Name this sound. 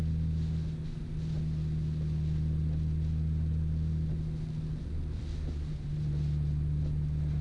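car engine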